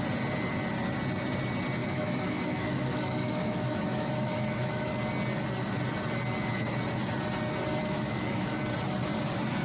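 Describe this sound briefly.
Plastic film wet pelletizing line running: a steady machinery hum and rush with several steady tones layered through it.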